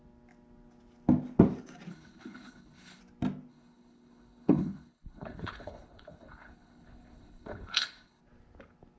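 Handling noises on a workbench: a few separate knocks and thunks as a mast-pivot mockup and a PVC pipe are picked up and set down, the loudest pair about one and a half seconds in, over a faint steady hum.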